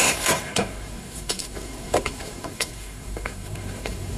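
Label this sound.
telephone tone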